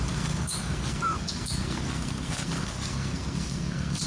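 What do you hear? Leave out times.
Forest ambience.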